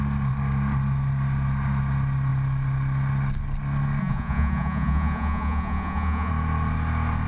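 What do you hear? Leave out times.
Ducati Sport 1000's air-cooled 90-degree V-twin running steadily under load on an uphill ride.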